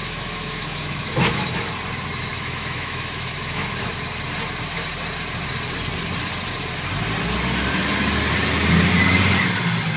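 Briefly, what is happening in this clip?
Automated side-loader garbage truck running at the kerb.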